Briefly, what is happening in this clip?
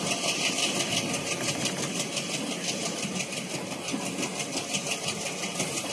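Running noise of a train at speed, heard from aboard: wheels rolling on rail with a fast, even clatter and rushing air.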